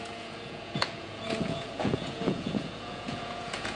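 Hydraulic excavator running with a steady engine hum and a faint whine from its hydraulics. Over it come sharp clacks and crunching of broken wood and demolition debris as the loaded bucket dumps into a steel dumpster: single knocks near the start and about a second in, a rougher crunching stretch around two seconds in, and another clack near the end.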